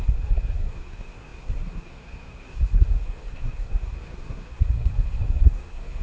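Wind buffeting the microphone in gusts, over a steady high insect trill, like crickets in the grass.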